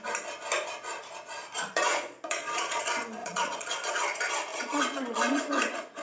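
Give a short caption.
An aluminium cooking pot being scrubbed and handled by hand at a sink: repeated scraping, knocks and clatter of the pot against a metal plate and utensils.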